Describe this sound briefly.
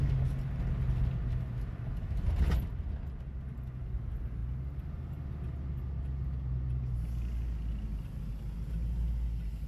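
1986 Mercury Capri's engine and road noise heard inside the cabin while driving: a low, steady rumble.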